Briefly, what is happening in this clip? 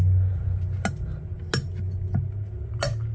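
About half a dozen sharp, scattered clicks and taps as fingers touch the valve heads in a bare aluminum cylinder head, over a low steady hum.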